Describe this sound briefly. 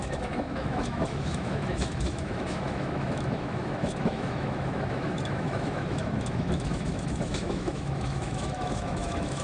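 Tram running along its track, heard from inside at the rear of the car.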